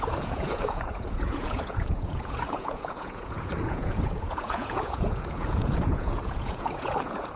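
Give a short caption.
Wind buffeting the microphone over water sloshing against a plastic sit-on-top kayak on a choppy sea, rising and falling in uneven gusts.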